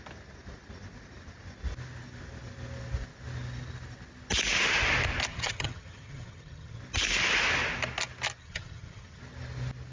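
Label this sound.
rifle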